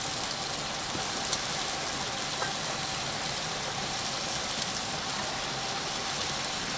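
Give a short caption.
Food frying on a large iron griddle over a campfire: a steady sizzling hiss with a few small pops.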